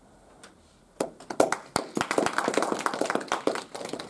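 A small group of people applauding with a run of quick hand claps, starting about a second in and lasting about three seconds before dying away.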